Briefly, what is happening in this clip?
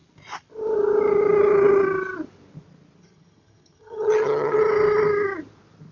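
A cat meowing.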